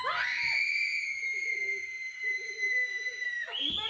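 A child's long, high-pitched scream, held on one pitch for about three seconds and breaking off near the end.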